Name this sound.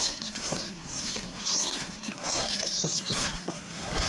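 fly line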